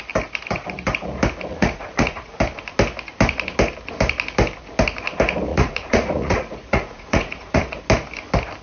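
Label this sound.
punching ball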